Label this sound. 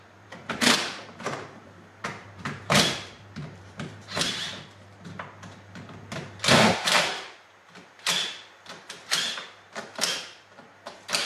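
electrical panel work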